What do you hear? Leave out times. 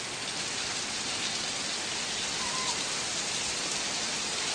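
Heavy rain falling steadily on lawn and pavement, an even hiss, with a few short, high calls from children playing in it.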